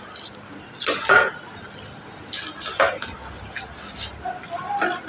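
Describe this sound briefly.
Eating a meal by hand from a plate: scattered, irregular clinks and scrapes against the plate mixed with chewing sounds.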